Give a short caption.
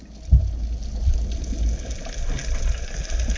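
Underwater ambience picked up by a camera's housed microphone: a dense, irregular crackle of small clicks over a low water rumble, with a few heavier knocks.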